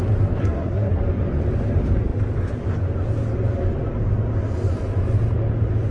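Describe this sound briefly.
Steady low rumble inside a moving gondola cable car cabin as it rides up the cable.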